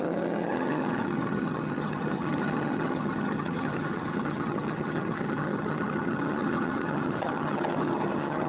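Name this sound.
motorized bicycle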